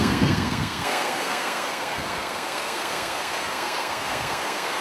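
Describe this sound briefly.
Strong wind buffeting the microphone in gusts with a deep rumble.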